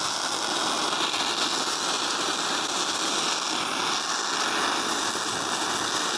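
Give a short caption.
Gas torch flame hissing steadily as it heats copper pipe joints for soldering.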